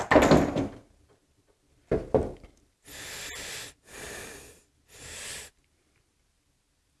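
Wooden knocks and thuds as a caul is set on top of a freshly glued stack of hardwood veneers. In the middle come three short, even hissing bursts.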